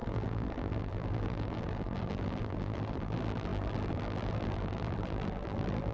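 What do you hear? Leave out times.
Benelli TRK 502's parallel-twin engine running at a steady cruise through its stock exhaust, under heavy wind noise on the microphone.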